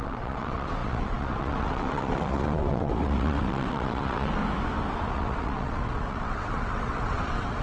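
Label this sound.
freight train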